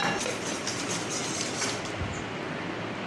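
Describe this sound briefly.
Metal hand-press lemon squeezer clinking against a glass jar as lemon juice is pressed over the peaches.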